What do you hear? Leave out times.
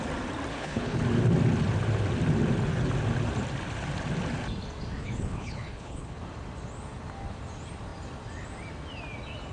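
A songbird singing short, varied high phrases and trills with pauses between them.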